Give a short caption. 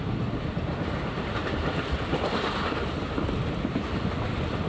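Shalimar Express passenger train running along the line.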